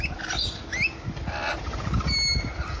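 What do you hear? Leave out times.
Rainbow lorikeets calling: a stream of short, shrill screeches and chattering chirps, several birds at once.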